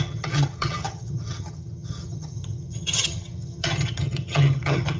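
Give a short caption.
Brass fittings handled and screwed by hand onto a bath tap's threaded brass tail, giving a few scattered light metallic clinks and clicks over a low steady hum.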